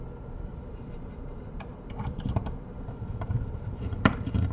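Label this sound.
screwdriver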